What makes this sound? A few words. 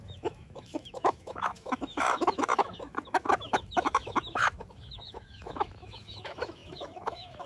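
chickens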